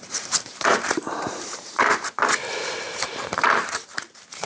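A deck of playing cards shuffled by hand: several short bursts of cards rustling and flicking against each other.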